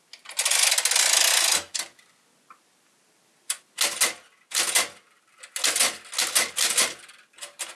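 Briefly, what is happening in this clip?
Marxwriter toy typewriter being typed on.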